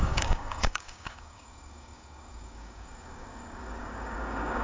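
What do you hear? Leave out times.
Clicks and knocks of a handheld camera being moved about.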